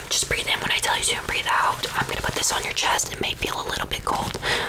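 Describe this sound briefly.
A woman whispering, soft unvoiced speech that comes in short phrases with pauses, along with a few small clicks and rustles.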